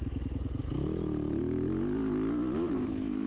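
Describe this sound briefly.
Yamaha YZ450F four-stroke dirt bike engine heard close from the rider's position while riding, its pitch climbing and dropping over and over as the throttle is opened and shut through the turns and straights.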